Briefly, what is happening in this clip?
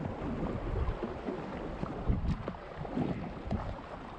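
Fast river water rushing and splashing around a kayak running a shallow riffle, with wind and water noise buffeting the bow-mounted action-camera microphone.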